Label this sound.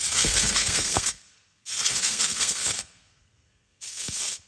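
air hose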